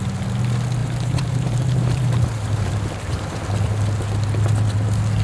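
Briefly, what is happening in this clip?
Jeep engine running as it drives along a wet trail, a steady low drone over an even background hiss.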